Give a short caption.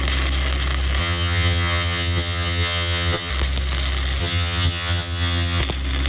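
7018 low-hydrogen stick electrode (1/8-inch rod at about 120 amps) burning in a steady arc as it is dragged along the weld: an even, continuous crackling hiss with a few faint pops, over a steady low hum.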